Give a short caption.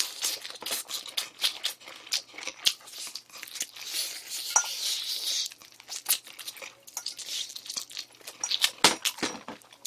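Close-miked eating of glazed fried chicken: crunching and chewing the crispy coating, with many small crackles and clicks and a couple of longer crunchy stretches.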